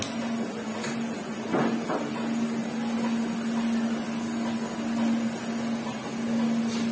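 Electric hair clipper running with a steady low buzz as it works along the back of the neck, with a sharp click about one and a half seconds in.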